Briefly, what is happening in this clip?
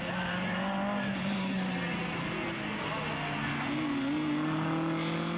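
A racing car's engine revving hard through a slalom run, its pitch climbing and dropping with gear changes and lifts off the throttle.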